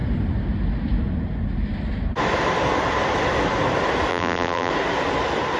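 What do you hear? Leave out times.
New York City subway train running through a station with a deep rumble.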